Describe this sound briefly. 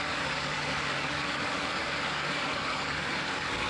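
Electric countertop blender running at speed, puréeing tomatoes, garlic and ginger into a smooth liquid. The motor runs steadily.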